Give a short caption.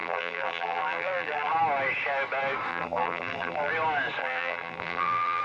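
Galaxy CB radio receiving several stations at once through its speaker: garbled voices talking over one another, with steady whistles and wavering tones mixed in, so that no single voice comes through clearly.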